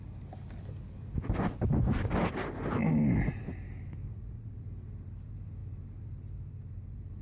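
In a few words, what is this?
hum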